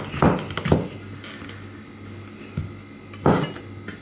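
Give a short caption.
Chef's knife slicing button mushrooms, the blade knocking on a wooden cutting board with each stroke.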